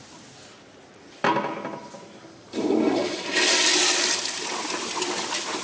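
Toilet flushing: a sudden loud start under one and a half seconds in, then from about two and a half seconds in water rushes loudly through the bowl and keeps going.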